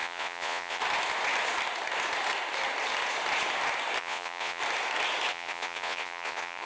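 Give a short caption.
An audience applauding: many hands clapping, dense and even.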